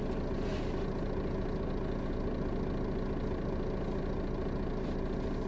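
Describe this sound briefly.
Setra S 315 NF city bus's diesel engine running steadily at an even note.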